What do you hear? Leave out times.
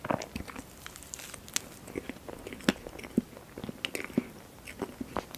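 Close-miked chewing of soft strawberry sponge cake with whipped cream: irregular wet mouth clicks and smacks.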